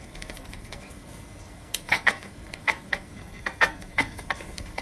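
A domestic cat making a run of short, clipped calls with its mouth wide open, about a dozen starting some two seconds in, coming irregularly a few to the second.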